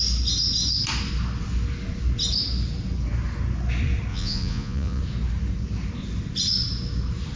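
Small bird chirping in short bouts every couple of seconds, over a steady low rumble. A single sharp click about a second in is the loudest moment.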